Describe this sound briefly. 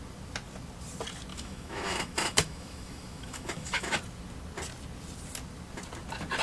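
Trading cards being handled and flipped through.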